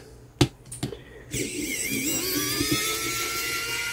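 Pen-style electric precision screwdriver whirring for about three seconds as it backs a small screw out of a headphone earcup, its pitch rising slightly and then dropping as it stops near the end. A few light clicks of the bit seating in the screw head come first.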